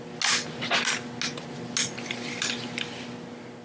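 Metal crutches and a dog leash handled close to the microphone: a handful of sharp clicks and knocks in the first three seconds, the loudest about half a second in, over a faint steady electrical hum.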